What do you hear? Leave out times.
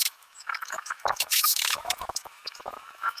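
Paddy (unhusked rice) rushing out of a tipped sack onto a concrete roof, with the rustle and scrape of the sacks being handled.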